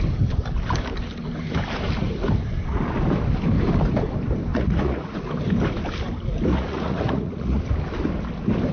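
Wind buffeting the microphone on a small boat on choppy water, with irregular slaps and knocks of waves against the hull.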